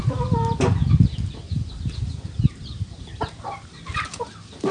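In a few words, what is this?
chicken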